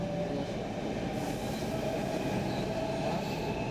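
Stockholm metro C14 train running along the track, heard from inside the car: a steady rumble with a thin, slightly wavering whine over it.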